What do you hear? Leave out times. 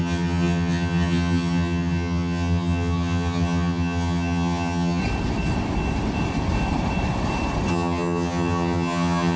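Freight train cars (covered hoppers, tank cars and gondolas) rolling past: a steady low rumble and rattle of steel wheels on the rails.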